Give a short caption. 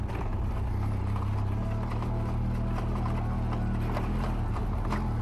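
Benelli TRK 502X parallel-twin motorcycle engine running steadily while riding over a gravel road.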